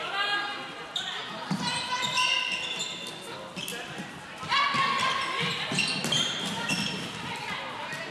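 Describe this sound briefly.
Floorball play in a large hall: sticks clacking on the plastic ball and on the court floor and players' shoes on the court, in frequent short sharp clicks, with players' voices calling out and echoing.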